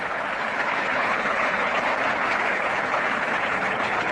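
Cricket crowd applauding a well-timed batting stroke: steady clapping from the stands.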